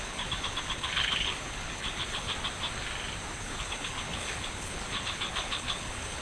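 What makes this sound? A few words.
frog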